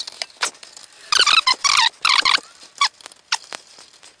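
Short, wavering squeaks in quick runs, mostly from about a second in and again near the end, with a few clicks between: metal squeaking on metal as the Alba 1A shaper's table is bolted on and leveled.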